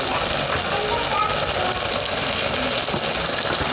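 Steady sizzling from a pot of potatoes frying in tomato sauce on the stove, as shredded greens are pressed into it by hand.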